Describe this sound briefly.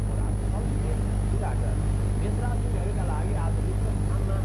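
A man talking over a loud, steady low hum that runs unbroken, with a faint steady high whine above it.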